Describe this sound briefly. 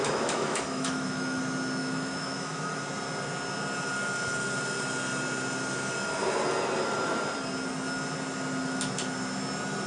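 Kirby Tradition 3CB upright vacuum cleaner running with its carpet brush roll, pushed over carpet with a steady whine.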